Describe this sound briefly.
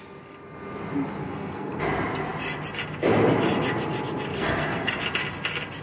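A flat metal hand scraper scraping and rubbing over the steel cutting plate of a die-cutting machine in several spells.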